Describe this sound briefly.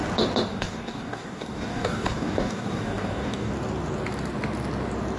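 Food frying in a pan with a steady sizzle, stirred with a utensil that clicks and scrapes against the pan now and then.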